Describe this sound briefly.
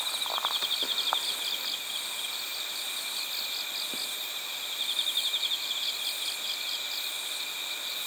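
Night insect chorus.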